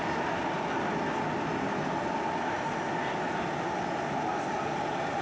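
SMRT C151 metro train heard from inside the car while running at a steady speed: a constant rumble of wheels on the rails and running gear, with no change in pace.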